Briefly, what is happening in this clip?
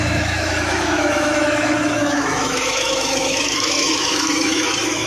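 Diesel engine of a 1994 Fiat 480 tractor running steadily, its pitch wavering slightly as the engine speed changes.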